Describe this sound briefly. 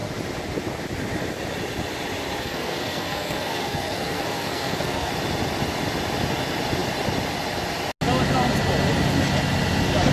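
Fire truck engine running steadily.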